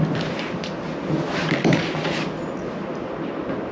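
Light handling knocks and rustles on a Garrard RC121 record changer's tonearm and deck, with one sharp click a little under two seconds in, then only faint room noise.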